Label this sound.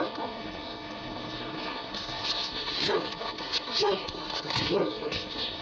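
dog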